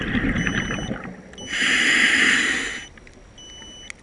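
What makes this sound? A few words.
underwater bubbles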